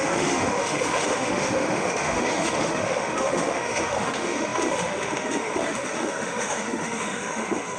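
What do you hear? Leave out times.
Whitewater rapids in a shallow stream, water rushing and splashing over and around rocks in a steady roar of noise.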